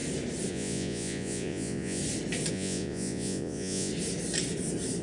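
Whiteboard eraser rubbing across a whiteboard in quick repeated back-and-forth strokes, about three a second.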